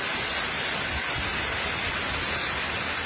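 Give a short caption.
Steady rain falling on wet pavement and puddles: an even, unbroken hiss with a few faint drip ticks.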